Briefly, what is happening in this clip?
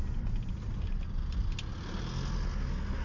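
Car engine and road noise while driving.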